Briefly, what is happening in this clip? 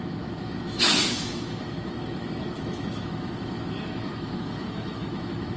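Diesel locomotive hauling a passenger train, its engine running steadily as it pulls slowly away.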